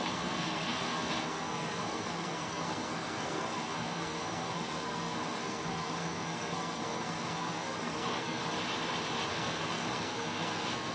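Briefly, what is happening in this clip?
Paseco window-type air conditioner running on fan speed 1.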